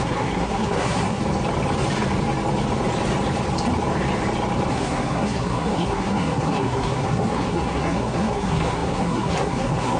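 Soft scraping of hands smoothing aquarium gravel substrate and sand across the glass bottom of a dry tank, over a steady background hum.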